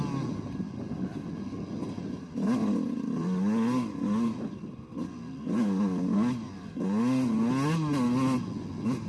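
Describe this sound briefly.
A 2002 Suzuki RM125 with an Eric Gorr 144 big-bore kit: its single-cylinder two-stroke engine and exhaust, heard from the rider's helmet.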